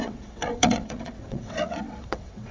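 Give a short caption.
An arrowed northern snakehead thrashing and splashing at the surface beside a metal jon boat, mixed with irregular knocks and clanks on the boat's deck and gunwale as the fish is fought and a landing net is brought over.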